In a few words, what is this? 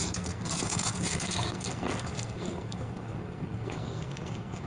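snow crunching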